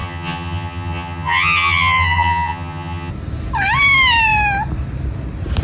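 Long-haired black-and-white cat meowing twice, each meow about a second long, rising and then trailing down in pitch.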